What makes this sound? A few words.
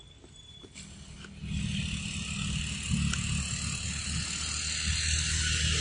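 vehicle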